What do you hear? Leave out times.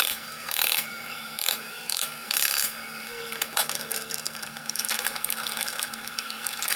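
Small hammer tapping paper against the cast flange of an 8-71 Roots blower, punching out a gasket template.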